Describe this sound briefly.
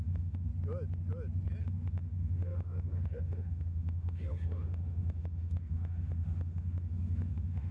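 The engine of a hot-rodded 1967 Oldsmobile Cutlass convertible running steadily as the car cruises slowly in traffic, heard from inside the car.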